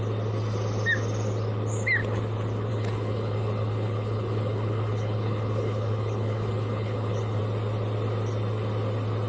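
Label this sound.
osprey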